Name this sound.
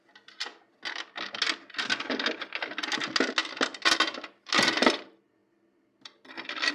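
clinking objects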